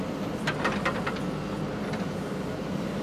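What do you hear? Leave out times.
JCB 3DX backhoe loader's diesel engine running steadily under load while the backhoe digs dry soil.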